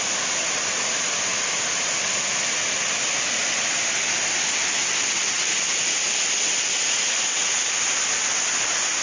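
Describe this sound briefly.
Waterfall.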